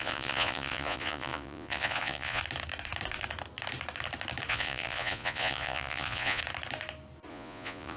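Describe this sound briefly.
Fantech Maxfit81 mechanical keyboard with lubed Moondrop Lunar Light linear switches and poron plate foam, typed on fast: a dense run of key clacks with a few brief pauses.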